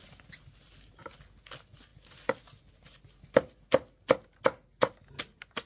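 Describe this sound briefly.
Heavy cleaver chopping water hyacinth stalks on a thick round wooden chopping block: a few scattered chops.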